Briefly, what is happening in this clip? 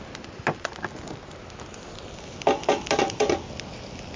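Frying pan and cooking utensils clinking and knocking over a campfire.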